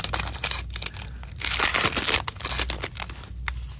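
Plastic cellophane wrap being torn and crinkled off a playing-card tuck box, in a crackling burst at the start and a louder one about two seconds in, with lighter rustling between.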